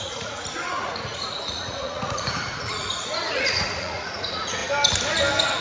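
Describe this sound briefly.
Echoing gym sounds during a basketball game: voices of players and spectators calling out, with a basketball bouncing on the hardwood court.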